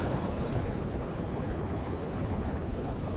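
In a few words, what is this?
water jet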